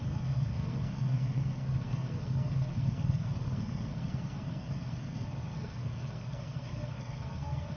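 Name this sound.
gas stove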